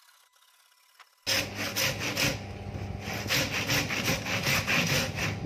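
Handsaw cutting across a thick wooden beam: rasping back-and-forth strokes, about two a second. They start abruptly a little under one and a half seconds in, after near silence.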